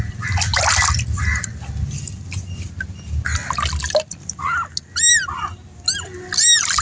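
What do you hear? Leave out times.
A very young kitten mewing over and over in short, high cries that arch up and down in pitch while it is held and washed in a basin of water. Water splashes and drips between the cries.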